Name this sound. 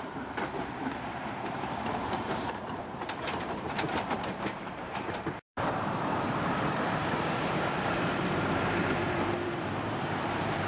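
tram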